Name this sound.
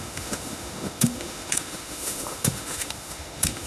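hand tool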